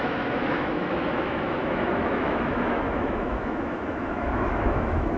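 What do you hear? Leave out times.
Airbus A380's four Rolls-Royce Trent 900 jet engines at climb thrust, passing overhead and going away.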